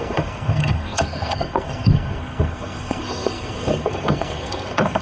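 Clear plastic hose and its fittings being handled and uncoiled, making scattered light clicks and knocks at irregular intervals.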